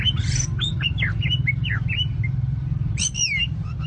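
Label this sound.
songbird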